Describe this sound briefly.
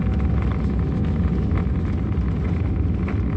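Airliner's landing roll heard from inside the cabin: a loud, steady low roar of the engines and the wheels running on the runway as the plane decelerates after touchdown.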